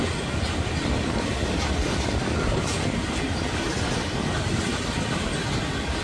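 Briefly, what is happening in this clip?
Freight train of boxcars rolling past.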